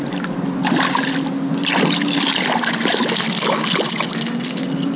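A hooked trout thrashing and splashing at the water's surface on the line, a run of sharp splashes from about one and a half seconds in, over a steady low hum.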